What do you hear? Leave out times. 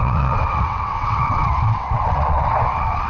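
Wind rumbling on an action camera's microphone, with a steady high whistle above it that wavers slightly in pitch.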